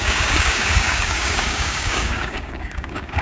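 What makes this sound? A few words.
tarp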